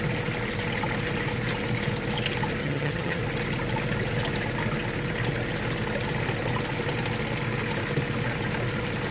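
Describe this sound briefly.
Water running steadily over a vibrating gold sluice's dimpled matting and riffles, over a constant hum from the sluice's vibrator and machinery.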